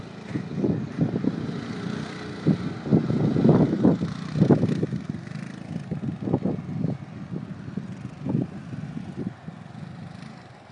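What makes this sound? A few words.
ATV engine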